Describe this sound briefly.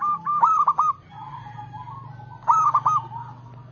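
Zebra doves (perkutut) calling.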